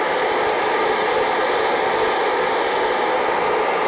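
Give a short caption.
Hand-held gas blowtorch burning steadily, heating steel nozzles to red heat for hardening before an oil quench.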